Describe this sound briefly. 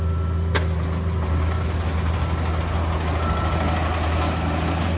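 Mini excavator's diesel engine running steadily as its rotating grapple loads brush.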